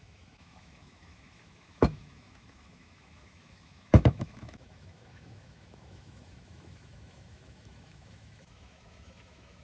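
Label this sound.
cutting board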